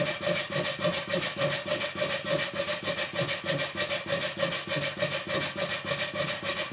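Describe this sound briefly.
A 2 inch scale Fowler traction engine running steadily, its motion and exhaust making a rapid, even chuffing beat.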